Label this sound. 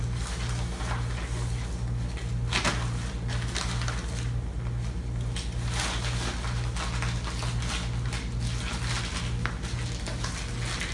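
rustling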